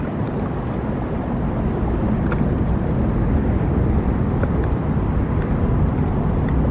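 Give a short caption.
Motorboat engines running on the water with wind noise on the microphone.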